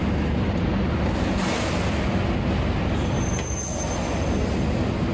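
Steady mechanical background noise, a low rumbling drone with hiss, with a short burst of hiss about one and a half seconds in and a few faint clicks.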